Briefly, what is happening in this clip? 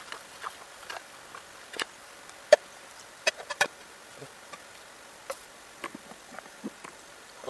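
Scattered sharp clicks and knocks of camp cooking utensils being handled: a metal spoon, cup and pot knocking together.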